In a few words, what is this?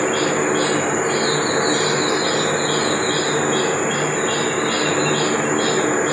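insect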